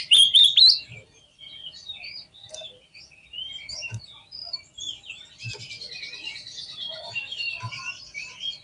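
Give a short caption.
Oriental magpie-robin (kacer) singing in loud bursts of rapid, varied whistles and chattering notes.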